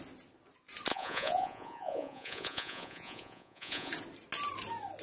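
Dry, papery garlic skin crackling and tearing as fingers break a garlic bulb apart and peel its cloves. It comes in irregular bursts. Twice a falling, whistle-like call sounds in the background, once about half a second in and once near the end.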